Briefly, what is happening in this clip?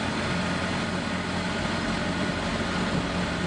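LPG forklift engine held at raised revs with a steady whine while the mast lifts the load.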